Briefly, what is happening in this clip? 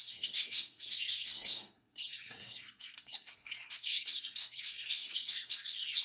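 Budgerigars chattering and warbling together.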